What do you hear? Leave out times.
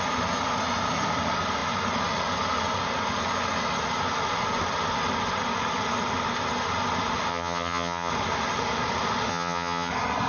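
Antique brass-tank pressure stove running on petrol, its vaporising burner at full flame making a steady rushing noise.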